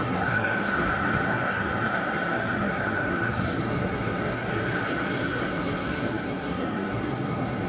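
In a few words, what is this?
jet engine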